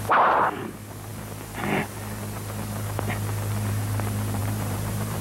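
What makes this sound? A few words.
sound effect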